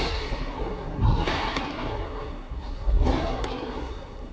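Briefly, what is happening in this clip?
Squash rally.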